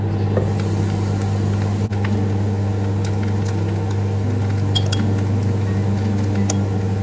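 Steady low electrical hum of a kitchen appliance, with a few faint clicks of a metal spoon over a nonstick pan.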